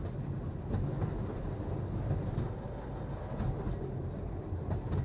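Train rolling along the track: a steady low rumble with clicks from the wheels over the rail joints now and then.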